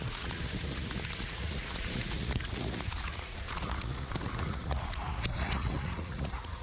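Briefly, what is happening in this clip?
Wind buffeting the microphone over a steady rush of heavy rain and wet-tyre hiss from an electric scooter riding through a downpour.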